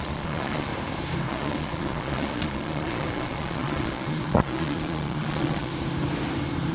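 Motorboat under way on calm water: its engine hums steadily, with wind and water rushing past the hull. A single sharp thump comes about halfway through.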